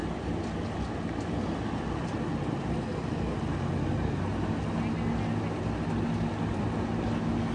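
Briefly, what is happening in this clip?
A passenger boat's engine running with a steady low hum as the boat moves through the harbour.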